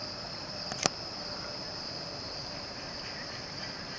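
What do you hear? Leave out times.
Steady, high-pitched chorus of insects chirping.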